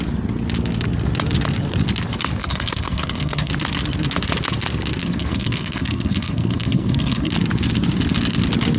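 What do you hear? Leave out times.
Movement along a dirt path strewn with dry straw and twigs: a steady low rumble with frequent sharp crackling clicks.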